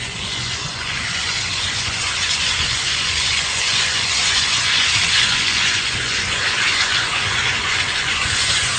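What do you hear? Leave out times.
Orenstein & Koppel steam tank locomotive working a train, with steam hissing from its open cylinder drain cocks. It gets steadily louder as it approaches.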